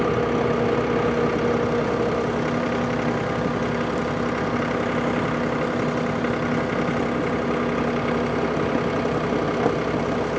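John Deere compact tractor's diesel engine running steadily at a constant pitch, with no change in speed, as the tractor is driven.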